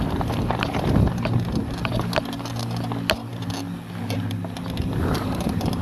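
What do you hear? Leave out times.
Downhill mountain bike clattering and rattling over a bumpy dirt trail at speed, with many sharp knocks from the bike and rough tyre noise on the ground.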